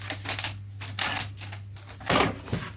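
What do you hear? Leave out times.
Handling noise of plastic covering film on a balsa wing: small clicks and crinkling rustles.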